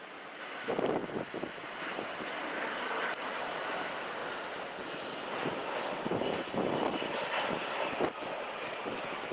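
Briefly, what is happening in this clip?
McDonnell Douglas MD-11F freighter's three jet engines on approach, touchdown and rollout.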